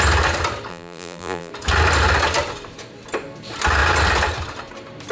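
Recoil starter rope on a 1970s Arctic Cat four-track snowcat's engine pulled three times, about two seconds apart. Each pull spins the engine over in a loud whirring rush lasting about a second, then it winds down without catching: the engine does not start.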